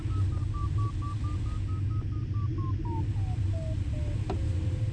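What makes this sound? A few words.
variometer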